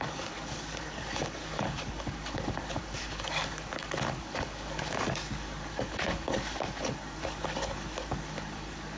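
Handling noise from hands untying the cord bow on a paper-wrapped gift box and sliding the cord off: irregular light taps, scrapes and rustles, with sharper knocks about two seconds in and again around six seconds, over a faint steady hum.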